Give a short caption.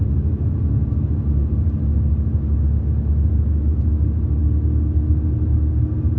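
Mercedes-Benz coach heard from inside the passenger cabin while under way: a steady low drone of engine and road.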